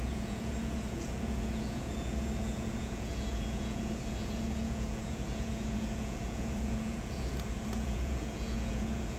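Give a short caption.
A steady low rumble with a constant hum, the kind of sound a motor or distant traffic makes.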